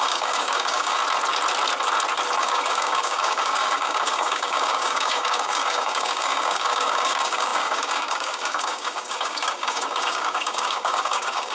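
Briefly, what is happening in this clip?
Water running from a drainpipe outlet and splattering into a puddle: a steady, dense patter of small splashes.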